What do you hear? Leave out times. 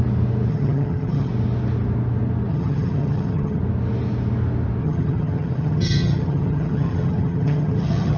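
Fujitec hydraulic elevator car descending with a steady low hum.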